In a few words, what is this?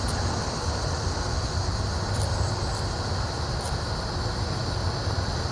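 insect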